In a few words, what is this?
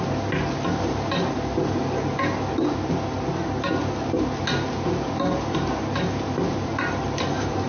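stirring spoon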